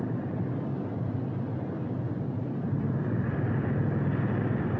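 Steady drone of a Boeing B-17 Flying Fortress's Wright Cyclone radial engines in flight, turning brighter and hissier about three seconds in.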